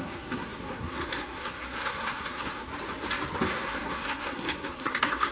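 A goat's hooves shuffling and stepping in straw bedding, with continual rustling and a few louder knocks near the end.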